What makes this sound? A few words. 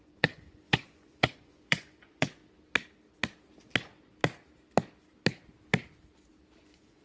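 knocking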